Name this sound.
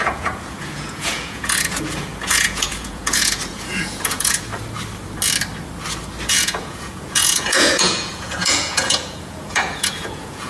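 ratchet wrench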